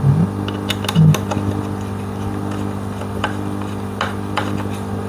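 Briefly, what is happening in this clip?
Scattered light knocks and clicks of wooden rack parts being handled and fitted together, over a steady low hum.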